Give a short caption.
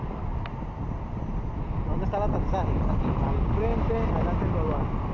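Wind rushing over the camera microphone in tandem paraglider flight: a loud, steady rumble that swells and eases, with muffled voices faintly underneath.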